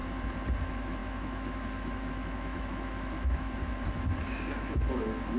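Steady electrical mains hum, with a few dull low thumps, the clearest about three and a half and five seconds in.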